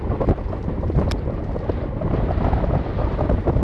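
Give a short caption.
Wind rushing over the microphone of a camera riding down a downhill mountain-bike trail, with many quick rattles and knocks as the bike clatters over rough dirt and roots.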